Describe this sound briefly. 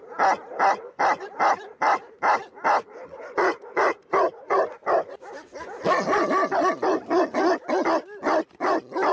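Tibetan Mastiffs barking.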